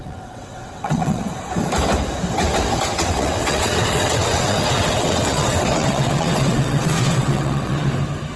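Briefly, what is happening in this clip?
Fukui Railway Fukubu Line train passing close by, its wheels clattering over the rail joints.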